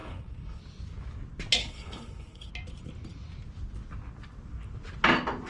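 Metal tongs clinking against the Weber kettle grill while shifting lit charcoal and wood chunks: scattered light clinks, with a louder clank about one and a half seconds in and the loudest one near the end.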